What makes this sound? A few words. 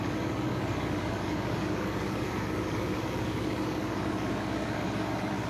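tractor engine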